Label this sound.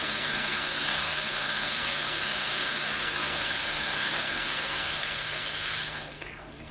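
water tap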